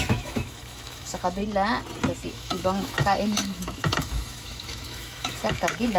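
A wooden spatula stirring chicken curry in a pan, scraping and knocking against the pan at irregular moments over a low sizzle.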